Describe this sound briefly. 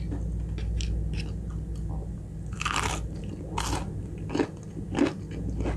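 Close-up crunching and chewing of crispy-battered Popeyes fried chicken nuggets: irregular crackling bites.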